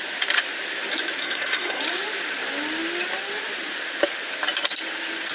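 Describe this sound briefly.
Hand tools and metal parts clinking and knocking as the motor mount of a home-built Gingery milling machine is adjusted: scattered sharp metallic clicks.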